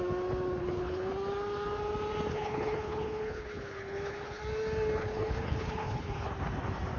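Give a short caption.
Sport bike engine held at high revs through a long rolling burnout, with the front brake held and the rear tyre spinning and smoking. The pitch stays nearly steady.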